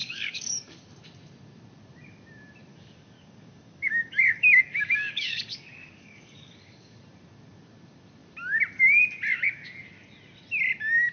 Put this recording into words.
primtemps .21hr. un oiseau commence son chant.campagne. countryside.evening bird chant.